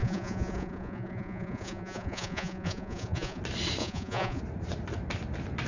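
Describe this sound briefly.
Deck of tarot cards being shuffled by hand: a steady patter of quick card clicks.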